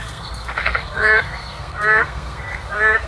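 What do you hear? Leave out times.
An animal calling.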